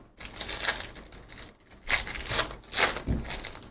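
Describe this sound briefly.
Crinkling and tearing of a foil Panini Donruss basketball card pack being ripped open, in several short bursts.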